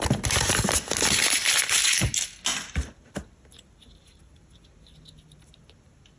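Crinkling and rustling of a Kinder Surprise toy's folded paper instruction leaflet being handled for about three seconds, then a few faint clicks of small plastic toy pieces.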